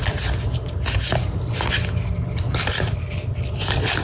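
Cardboard trading cards being flipped through by hand: faint, irregular ticks and rustles as each card slides off the stack.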